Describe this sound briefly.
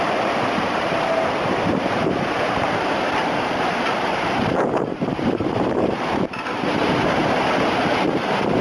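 Hurricane-driven surf breaking on a rocky shore: a loud, steady rush of waves and foaming wash, with wind buffeting the microphone.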